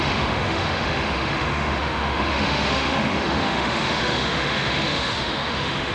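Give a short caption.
Twin turbofan engines of an Embraer E190 regional jet running at low power as it taxis past: a steady jet rush with a faint high whine.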